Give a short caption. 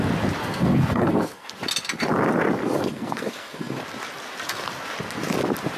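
Scattered clicks and knocks of metal parts on a Sheldon metal lathe being handled and worked on by hand, over a steady background hiss.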